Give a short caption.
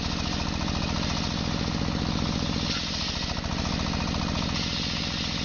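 Table circular saw driven by a stationary single-cylinder diesel engine running steadily.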